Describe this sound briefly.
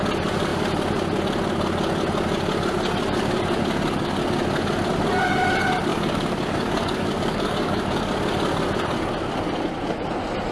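A diesel locomotive running steadily.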